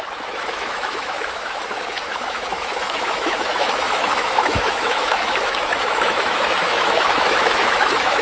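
Steady splashing of running water that fades in from silence and slowly grows louder. A low rumble joins near the end.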